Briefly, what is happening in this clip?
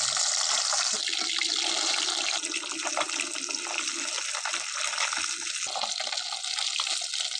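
Hot oil in a kadai sizzling loudly as turmeric-marinated small fish fry.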